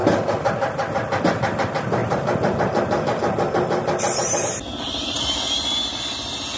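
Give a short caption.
A motor-driven air compressor running with a fast, even pulsing beat.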